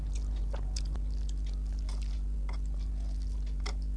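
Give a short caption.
Close-up eating sounds: chewing and crunching bites, with scattered small clicks and smacks of a hand mixing rice and curry. A steady low hum runs underneath.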